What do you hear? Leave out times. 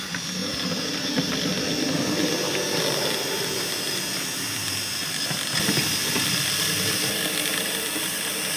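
Hornby OO-gauge J94 saddle tank model locomotive running on track: a steady whirring and grinding from its motor and gears, with the wheels rattling over the rails.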